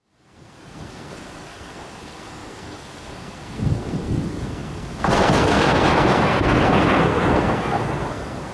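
Thunder over a steady hiss of rain: a low rumble builds, then a loud crack about five seconds in rolls on and slowly fades, with a second burst of thunder near the end.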